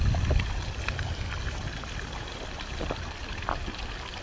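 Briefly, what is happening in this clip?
Spring-fed garden stream trickling and splashing as it runs down from one pool to the next.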